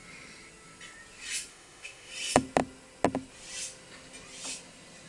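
Three sharp knocks, two in quick succession and a third about half a second later, over faint hissing that swells about once a second.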